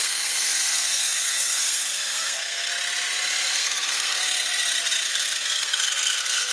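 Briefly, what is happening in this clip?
Belt-driven miter saw, its 32-tooth blade spun at about 3000 RPM by a VFD-driven motor, running with a steady whine.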